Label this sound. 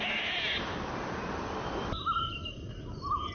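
birds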